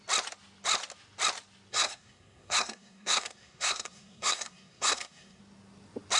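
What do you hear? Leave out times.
AfterMath Kirinex M4-style airsoft rifle firing single shots on semi-automatic.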